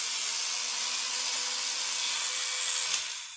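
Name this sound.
electric drill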